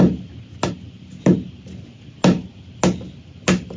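A hand slapping a lump of soft clay down onto a stone-topped workbench to flatten it, about six sharp smacks at an uneven pace of one every half second to a second.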